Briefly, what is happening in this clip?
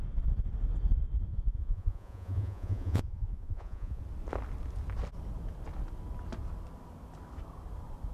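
Wind buffeting the camera microphone in a steady low rumble, with footsteps on dry dirt.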